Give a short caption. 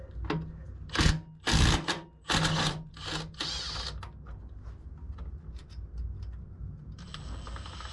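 Metal tools and engine parts clinking and knocking during work in a boat's engine bay, over a steady low hum.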